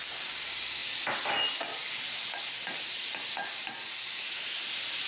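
Butter melting and sizzling steadily in a hot frying pan, with a few light taps and scrapes of a spatula against the pan.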